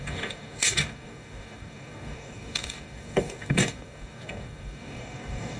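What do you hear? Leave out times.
Side-cutting snips cutting through a steel paperclip wire: light clicking as the jaws are set.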